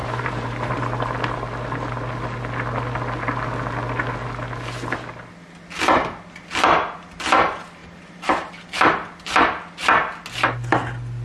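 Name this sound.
knife chopping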